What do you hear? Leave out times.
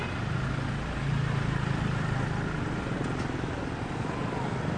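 Busy city street traffic: motor scooters and cars running past with a steady engine rumble.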